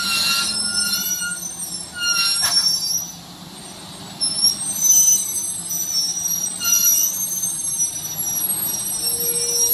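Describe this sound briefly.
Heavy truck's brakes squealing in repeated high-pitched squeals as it creeps along a slippery mud track, over the low hum of its engine.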